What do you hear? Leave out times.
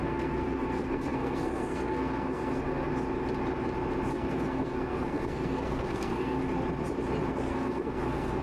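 Cabin sound of a Transbus Trident double-decker bus on the move: a steady engine and drivetrain drone with a whine.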